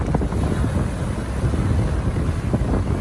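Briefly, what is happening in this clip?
Strong wind buffeting the microphone with a steady low rumble, over waves breaking and washing among the rocks of the shoreline.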